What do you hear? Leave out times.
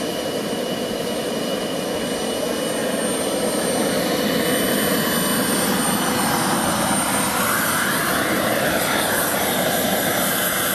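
Simjet 2250 model jet turbine whining, growing steadily louder as the RC jet taxis closer.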